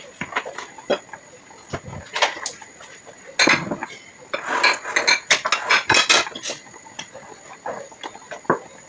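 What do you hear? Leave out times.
Kitchenware clinking and knocking on a worktop as bowls, jars and utensils are handled: scattered clicks and knocks.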